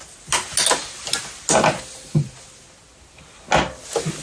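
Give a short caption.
Light metallic clicks and knocks of a Dillon RL550B reloading press as its handle is worked and a cartridge is handled at the shell plate. The clicks come irregularly in small clusters.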